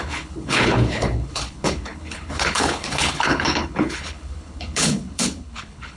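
Irregular knocks and metallic clatter from tools and steel bodywork being handled and moved, a dozen or so separate hits of varying loudness.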